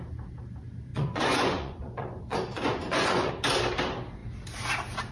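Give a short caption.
Hand tools working on a small snowmobile carburetor to pull out a jet.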